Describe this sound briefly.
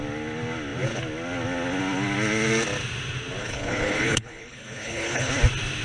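KTM 300 two-stroke dirt bike engine ridden hard, its pitch rising and falling again and again as the throttle is opened and shut.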